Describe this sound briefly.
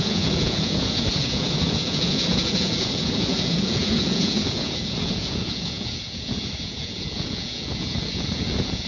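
Passenger train coaches running along the track on a curve, heard from an open window: a steady rolling rumble of wheels on rails with a high steady band in the noise.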